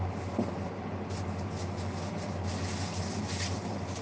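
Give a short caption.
A steady low hum with a constant noisy background.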